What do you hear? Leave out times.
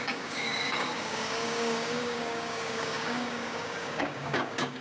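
Caterpillar 340F tracked excavator running with its Cat C9.3 diesel and hydraulics as it swings and moves on steel tracks.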